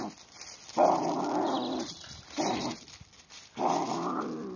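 Miniature schnauzer growling at a stone: three rough growls, a long one about a second in, a short one, and another long one near the end.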